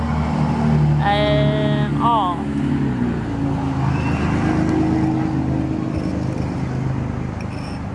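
A motor vehicle's engine running with a steady low rumble, its pitch dropping and settling about two and a half seconds in.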